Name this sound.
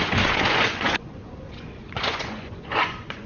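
plastic bag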